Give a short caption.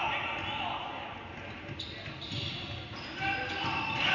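Live basketball play on a hardwood gym court: the ball bouncing, sneakers squeaking, and players' indistinct shouts carrying through the hall.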